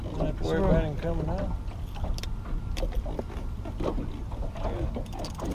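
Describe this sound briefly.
Wind rumbling on the microphone and water lapping against an aluminum jon boat's hull, with scattered light knocks and handling noise as a catfish is unhooked on deck.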